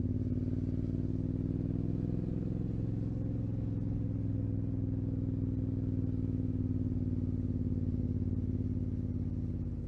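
Yamaha Ténéré 700's parallel-twin engine running steadily as the bike rolls down a steep lane, its note wavering only slightly in pitch.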